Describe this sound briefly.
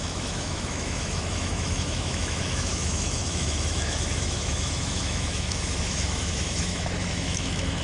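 Steady low outdoor rumble throughout.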